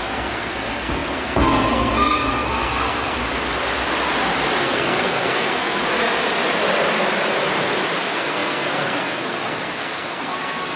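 Steady rushing of flowing water, as of the Angitis river through the cave, with a sudden knock about one and a half seconds in.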